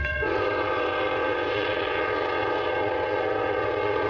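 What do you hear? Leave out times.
Grade-crossing warning bell ringing in a rapid, even pulse.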